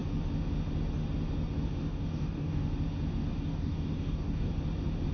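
Steady low hum of an idling vehicle engine, with a rumbling low end that does not change.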